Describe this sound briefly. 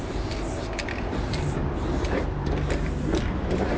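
Aerosol spray paint can hissing in a run of short strokes onto a plywood board, over a steady low street rumble.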